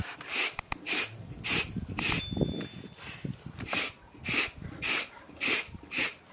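Flour being sifted through a round hand sieve shaken back and forth over a metal tray: a rhythmic swishing hiss, about two strokes a second, with a brief pause midway.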